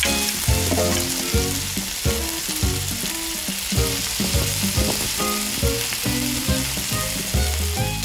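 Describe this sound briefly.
Battered chicken pieces deep-frying in hot oil in a miniature steel pot, sizzling and crackling.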